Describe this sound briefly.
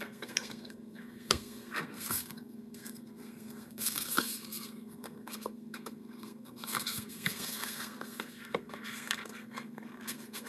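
Makeup palettes and their packaging being handled.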